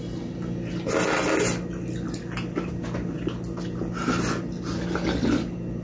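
A person slurping spicy cold noodles, with one sharp slurp about a second in, then softer chewing and eating noises. A low steady hum runs underneath.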